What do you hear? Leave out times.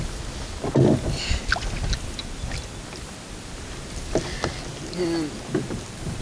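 Scattered knocks and clatters of a channel catfish being unhooked while held in a lip grip against the side of a kayak.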